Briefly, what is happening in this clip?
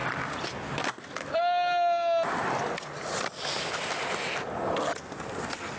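Skateboard wheels rolling on a concrete skatepark surface, with a few sharp clacks as the tail is popped and the board lands on flat ground during flip tricks.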